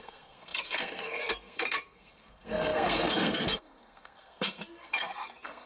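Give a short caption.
A metal door is scraped off the opening of a brick wood-fired oven.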